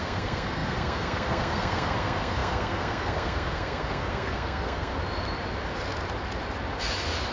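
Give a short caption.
Freight train of boxcars rolling away on the rails: a steady rumble of steel wheels on track.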